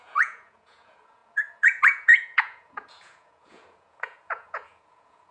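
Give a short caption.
Indian ringneck parakeet giving a run of short chirps and whistles with quick pitch swoops, in bursts.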